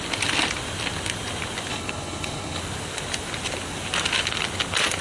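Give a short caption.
A metal spatula clinks sharply against the can cooker's metal pot several times as cubed deer steak and bacon are stirred.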